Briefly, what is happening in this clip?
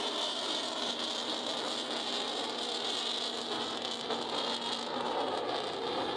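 An F-35 fighter jet's F135 turbofan engine on a slow pass.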